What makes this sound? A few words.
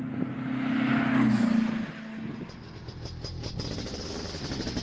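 car engine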